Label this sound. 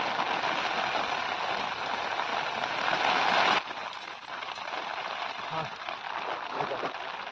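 rain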